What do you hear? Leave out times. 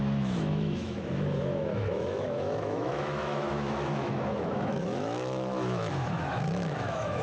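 Side-by-side UTV engines revving hard under load while climbing a steep dirt hill.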